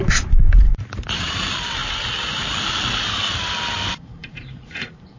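A power drill runs for about three seconds, starting and stopping abruptly, its whine sagging slightly as it drills into sheet steel. A couple of knocks come just before it.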